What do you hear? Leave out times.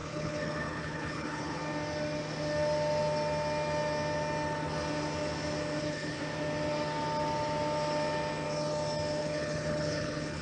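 C.R. Onsrud dual-head CNC router's spindles running with steady whines as the bits cut juice grooves in walnut and red oak cutting boards, over the steady rush of the dust collection.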